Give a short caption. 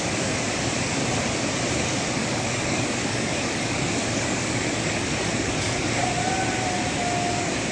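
Steady rushing of the Teesta river in flood, fast, swollen water running past.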